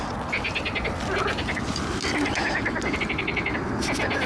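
Frogs calling: a run of short, fast-pulsed rattling trills, several in a row about a second apart.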